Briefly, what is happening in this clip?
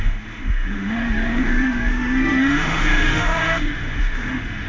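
KTM 150 SX two-stroke motocross engine heard onboard under race riding, revving out again and again in rising sweeps as it pulls through the gears, with short drops in pitch between them.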